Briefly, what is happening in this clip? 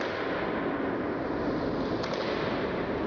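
Steady crowd din in an ice rink just after a goal is scored, a noisy wash of sound with a few faint clicks and knocks.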